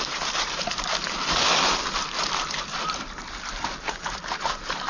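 Thin plastic bag crinkling and rustling in irregular little crackles as hands knead marinade into a whole raw chicken inside it, a little louder around the second second.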